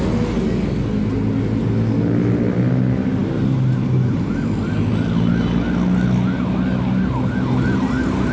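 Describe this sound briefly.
Heavy trucks and cars passing on a busy road, truck engines running low and loud.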